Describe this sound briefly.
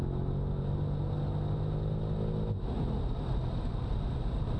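BMW F90 M5's twin-turbo V8 running hard at track speed.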